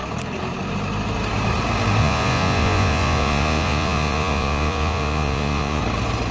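Diesel engines of a Sonalika tractor and a JCB backhoe loader running hard under heavy load, a steady low drone that builds from about half a second in and then holds. The two machines are straining together to pull and push a stuck, loaded trolley up a soft sandy slope.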